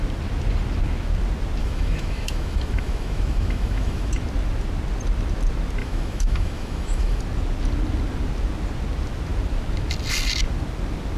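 Climbing gear being handled at a rappel anchor: scattered small clicks of metal carabiners and hardware, and a short rustling hiss about nine and a half seconds in, over a steady low rumble.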